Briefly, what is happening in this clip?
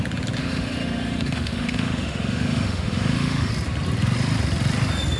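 Motor vehicle engine running steadily amid street noise.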